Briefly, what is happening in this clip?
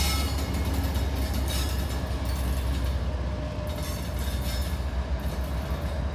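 HO-scale model coal train passing.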